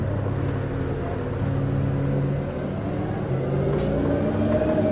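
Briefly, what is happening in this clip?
Orion VII Next Generation hybrid-electric city bus heard from on board: a steady drivetrain hum with the electric drive's whine falling as the bus slows.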